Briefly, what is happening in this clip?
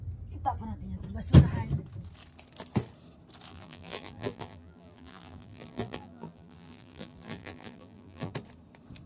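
Cardboard case of baby wipes and its plastic-wrapped wipe packs being handled: repeated rustling, crinkling and light knocks as the packs are lifted out and set down.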